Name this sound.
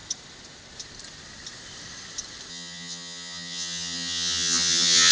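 ticking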